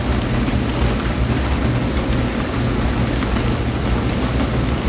Soundscapes > Nature
Heavy rain and rumbling thunder.